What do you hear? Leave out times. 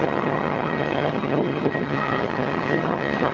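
Airbus A380's four turbofan engines running through approach and landing: a steady rushing jet noise with several high, steady whining tones held above it.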